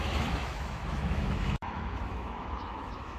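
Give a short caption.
Steady outdoor rumble and hiss, heaviest in the low end, of the kind made by passing traffic or wind on the microphone.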